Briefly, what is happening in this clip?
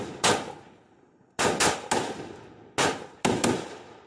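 A multi-shot firework cake firing a long, irregular volley of loud bangs, often in quick twos and threes, each with a short echoing tail.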